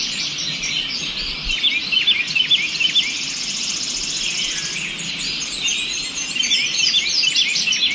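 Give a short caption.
Dawn chorus of many songbirds singing at once: overlapping chirps and whistles throughout.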